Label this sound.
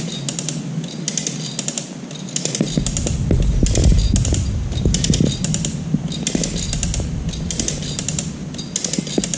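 rope come-along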